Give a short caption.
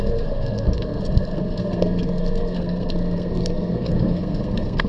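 Underwater ambience picked up by a camera.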